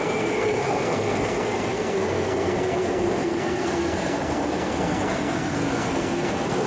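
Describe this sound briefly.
Seibu 20000-series electric commuter train pulling out of the station and gathering speed along the platform.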